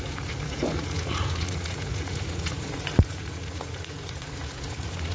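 Samosa rolls deep-frying in hot mustard oil in a kadhai: a steady sizzle full of fine crackles, with one sharp tap about three seconds in.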